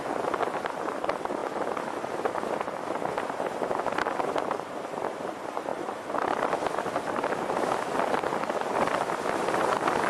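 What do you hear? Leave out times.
Steady road and traffic noise of a vehicle moving through city streets, an even rushing sound that swells slightly now and then, with some wind on the microphone.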